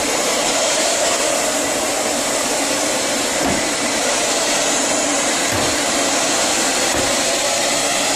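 Robot vacuum cleaner running steadily, its motor and brushes giving an even whirring hiss, with four brief knocks a few seconds apart.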